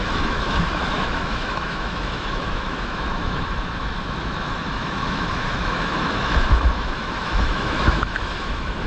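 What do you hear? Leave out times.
Rushing whitewater rapids close around a kayak, a steady loud rush of water with heavy low thumps from waves and the boat hitting the current.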